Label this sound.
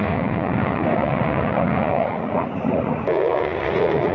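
jet engine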